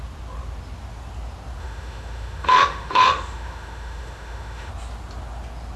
Soundscapes > Nature
Ravens talking to each other